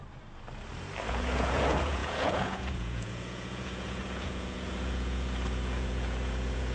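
2020 Toyota RAV4 TRD Off-Road's 2.5-litre four-cylinder engine running at wide-open throttle at a steady pitch while the SUV struggles up a steep rocky climb with a wheel lifted, barely moving: it lacks the low-end torque to overcome the traction-control braking on the spinning wheel. A rushing noise comes about a second in, before the engine settles to its steady drone.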